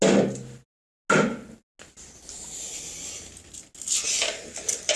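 Glass canning jars set down into an autoclave: two knocks with a short ring about a second apart, then quieter scraping and rustling as they are shifted into place.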